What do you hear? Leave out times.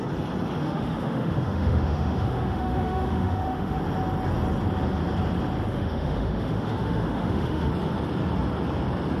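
Handheld gas torch burning with a steady, loud hiss as its flame is played on an HTS phone charger that is burning.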